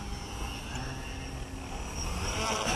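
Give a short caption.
Electric motor whine of a Hobby King brushless Catalina model seaplane, a thin buzz whose pitch glides slowly up and down with the throttle.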